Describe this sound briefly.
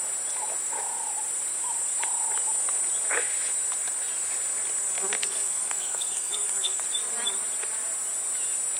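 Loud, steady cicada chorus, with a giraffe feeding close by on acacia: scattered short clicks and snaps from browsing.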